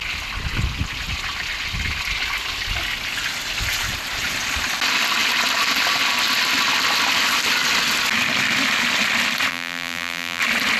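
Pork pieces sizzling as they fry in hot oil in a large wok, a steady hiss that turns much louder about four and a half seconds in and cuts off suddenly near the end.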